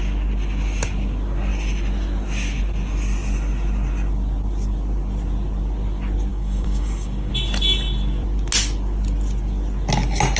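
Marker pen tip scratching across paper in short strokes, once or twice a second. Then a sharp click about eight and a half seconds in and a cluster of clicks and knocks near the end, as pens are handled, set down and picked up.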